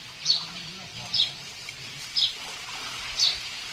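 A bird calling, four short high chirps, each dropping slightly in pitch, about a second apart.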